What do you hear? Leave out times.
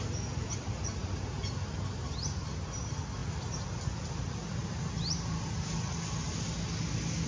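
Outdoor background noise: a steady low rumble.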